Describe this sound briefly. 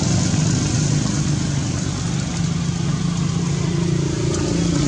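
A motor vehicle engine running steadily and loudly, a low hum with a steady rushing noise over it.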